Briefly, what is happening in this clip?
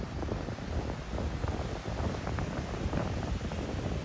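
Ocean surf breaking and washing up a sandy beach, with wind buffeting the microphone in a low, fluttering rumble.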